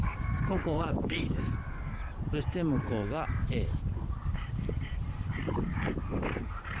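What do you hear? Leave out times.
Dogs whining and barking in high, wavering cries, over a steady low rumble.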